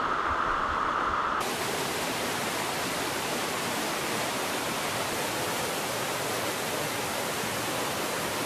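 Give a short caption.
Steady rush of water from a rocky forest stream and small waterfall.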